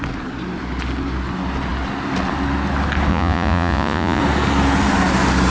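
A motorhome driving along the road toward the listener, its engine and tyre noise growing steadily louder as it draws level near the end.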